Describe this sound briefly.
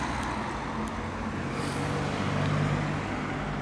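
Road traffic on a town street: vehicles pass one after another, the noise swelling and fading several times.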